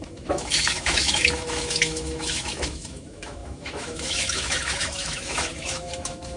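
Pineapple-juice and soy-sauce marinade poured from a jug into a plastic bag of chicken pieces, a steady liquid pour with a few light knocks of a wooden spoon against the jug.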